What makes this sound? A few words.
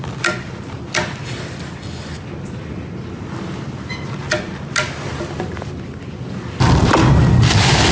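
slime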